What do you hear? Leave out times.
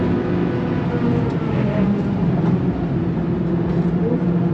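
Seat Leon Cupra 300's turbocharged four-cylinder engine heard from inside the cabin, pulling at high speed with road and wind noise.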